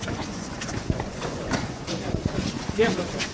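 Hurried footsteps of several people on pavement, an irregular run of sharp knocks, with indistinct voices underneath.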